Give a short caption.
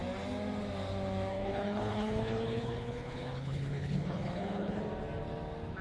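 Several touring car engines at racing speed passing through a corner on a wet circuit, their overlapping engine notes rising and falling as the drivers brake, shift and accelerate, over a steady rushing noise.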